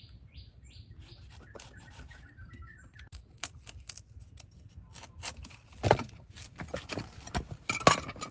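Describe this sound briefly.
A large knife chopping hands of green bananas off the bunch.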